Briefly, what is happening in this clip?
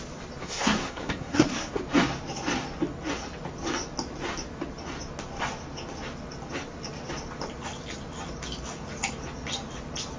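Biting into and chewing crispy garlic bread: a run of crunches just after the first bite, softer chewing crackles.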